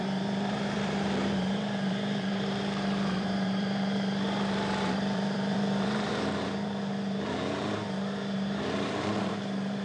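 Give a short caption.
Engines of two lifted mud trucks, an ex-military six-wheel cargo truck and a big pickup, held at full throttle in a bumper-to-bumper tug of war, with tyres spinning on concrete.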